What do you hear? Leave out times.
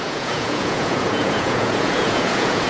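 Recorded ocean surf fading in as a track intro, a steady wash of noise that grows louder throughout, with short high chirps like small birds scattered over it.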